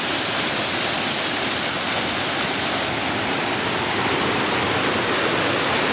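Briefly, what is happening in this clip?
Small waterfall of white water pouring down a rock chute, a steady rushing noise.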